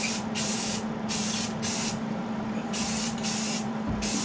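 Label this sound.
spray can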